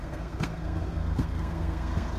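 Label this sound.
footsteps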